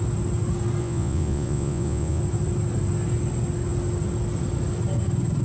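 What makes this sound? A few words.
insects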